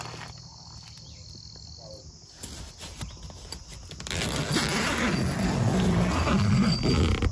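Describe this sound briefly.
Wood campfire crackling with a few sharp pops.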